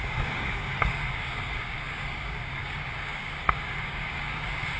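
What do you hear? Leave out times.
Wind rushing over the camera microphone of a paraglider in flight, a steady rush with a dozen or so sharp clicks scattered through it.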